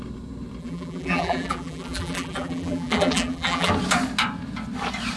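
Knocks, clicks and rustling of things being handled, over a steady low rumble, with a heavy thump near the end.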